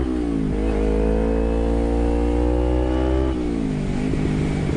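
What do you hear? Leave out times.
2012 Kawasaki Ninja 250R's parallel-twin engine pulling under throttle.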